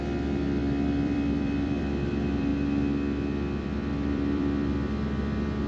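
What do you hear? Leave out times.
Jet airliner engines and airflow heard from inside the passenger cabin: a steady drone of several low tones over an even rushing noise.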